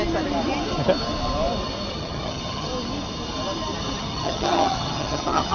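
Busy pedestrian street ambience: passers-by talking as they walk past, at the start and again near the end, over a steady background hum of the city.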